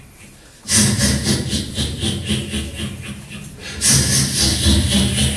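Beatboxing: rhythmic bass and hissing vocal percussion that starts suddenly about half a second in and swells louder again about three and a half seconds in.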